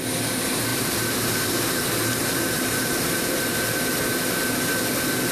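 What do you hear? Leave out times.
Steady running noise of a sternwheel paddleboat underway: a constant mechanical drone with a thin, steady high whine over it, together with the churning of the turning paddlewheel.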